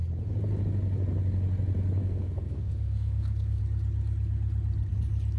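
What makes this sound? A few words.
boat engine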